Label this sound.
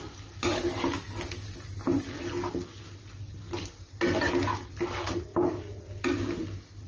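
spatula stirring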